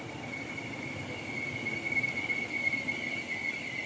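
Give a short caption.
Merseyrail Class 507 electric multiple unit pulling into a platform and slowing. A low rumble of running gear sits under a steady high squeal, and both grow louder as the train nears.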